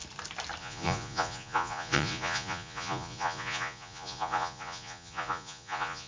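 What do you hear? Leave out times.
Hot oil crackling and sizzling in a saucepan around pieces of battered fish being deep-fried, with light knocks of a wire-mesh skimmer lifting the pieces out.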